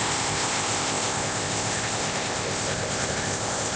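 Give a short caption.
A column of tanks driving past close by, their heavy engines running in a loud, steady rumble.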